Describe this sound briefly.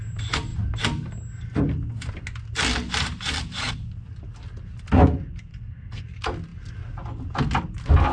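Irregular metallic clicks, clanks and knocks of hand tools working on a car's rear axle and differential, some in quick clusters, over a steady low hum.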